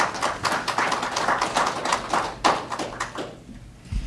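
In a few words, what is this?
applause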